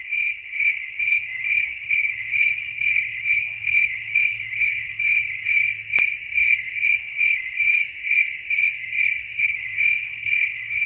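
Cricket-like chirping: a steady high trill pulsing evenly about twice a second, with one faint click about six seconds in.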